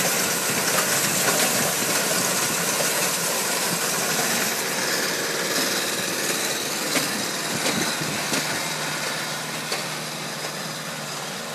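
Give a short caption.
Tractor engine and Hesston small square baler running steadily while baling oat hay.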